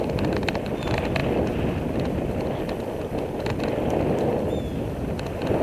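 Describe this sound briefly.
Wind rushing over the microphone of a bicycle-mounted camera, with tyre noise on the pavement, as the bike rides along.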